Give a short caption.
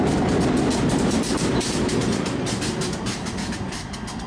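Five diesel-electric freight locomotives running light.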